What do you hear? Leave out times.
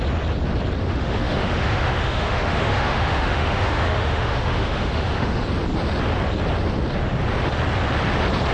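Enduro motorcycle riding steadily along a gravel road: the engine and tyre noise sit under heavy wind rush on the microphone.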